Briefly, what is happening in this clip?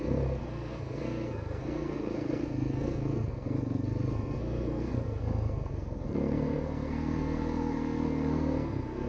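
Single-cylinder four-stroke dirt bike engine running under way, its pitch rising and falling with the throttle.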